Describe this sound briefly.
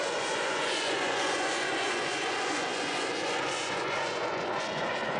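Boeing F/A-18 Super Hornet's twin GE F414 turbofans at full afterburner during a gear-down takeoff climb: a loud, steady jet roar. A hollow tone sweeps up and down through it as the jet flies past.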